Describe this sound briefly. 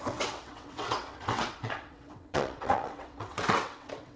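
Short rustling and scraping sounds, about six in all, from trading-card packs and a card box being handled and moved on a table.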